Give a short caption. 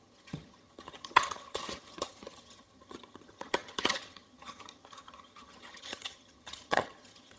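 Plastic wrap and foil trading-card pack wrappers crinkling and tearing as a 2020 Topps Finest Baseball box and its packs are ripped open.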